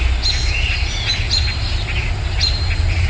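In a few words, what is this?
bird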